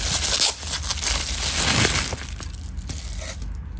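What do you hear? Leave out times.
Plastic bubble wrap and polythene bags crinkling and rustling as they are handled and unwrapped, with a few sharp clicks and knocks.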